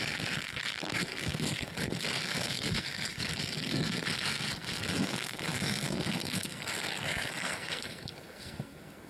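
Clear plastic wrapping crinkling and rustling as it is unwrapped by hand, a dense irregular crackle that dies down about eight seconds in.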